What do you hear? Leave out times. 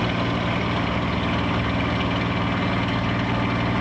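A Spitfire's Rolls-Royce Merlin V12 engine running steadily in flight, heard from inside the cockpit.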